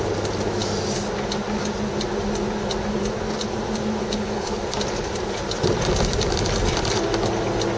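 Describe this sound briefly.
Car engine and road noise heard from inside a moving vehicle on a wet road, a steady hum with a few level tones.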